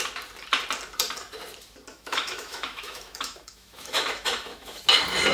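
A 4 mm hex key working the stem clamp bolts of a mountain bike: scattered metallic clicks and clinks as the bolts are loosened, with a brief ringing metallic scrape near the end.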